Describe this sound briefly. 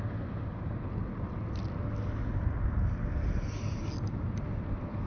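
A motor's steady low hum under a rushing noise of wind and water, with scattered light clicks and taps.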